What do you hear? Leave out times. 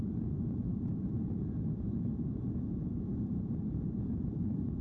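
Inside the cabin of a Boeing 737-900ER on its takeoff roll: its CFM56-7B turbofan engines at takeoff power and the wheels running on the runway, heard as a steady, deep, even noise with no let-up.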